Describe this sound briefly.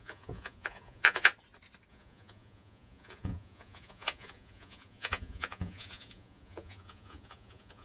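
Aluminium frame rails and small metal parts of an Ortur Laser Master 3 laser engraver kit being handled and set down on a wooden workbench: scattered clicks, clinks and knocks, with a few dull thumps.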